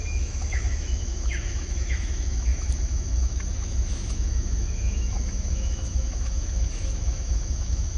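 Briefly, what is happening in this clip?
Outdoor forest ambience: insects drone steadily at a high pitch over a low steady rumble.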